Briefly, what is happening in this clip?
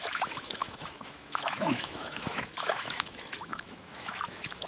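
Handling noise in a small fishing boat as a man works over its side: scattered light knocks and rustling, with four short falling squeaks.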